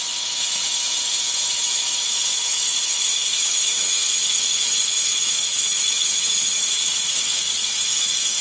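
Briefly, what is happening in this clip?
A few clicks and knocks of handling.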